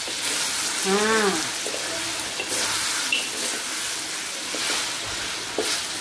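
Chicken frying and sizzling in an aluminium wok with its cooking liquid nearly dried off, stirred and scraped with a wooden spatula, with a few light knocks of the spatula. A brief voice sound about half a second in.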